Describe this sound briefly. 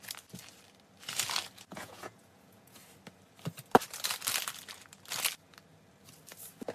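Plastic packaging crinkling in irregular short bursts as packets of small-pet treats are handled.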